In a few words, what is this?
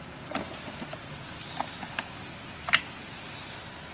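insects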